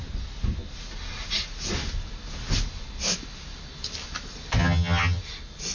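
Scattered knocks and rustling as a person moves about inside a small wooden treehouse, with a louder pair of thumps about four and a half seconds in.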